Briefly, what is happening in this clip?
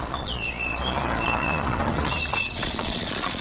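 Small birds chirping over and over in short, falling chirps, over a steady low rumble of noise.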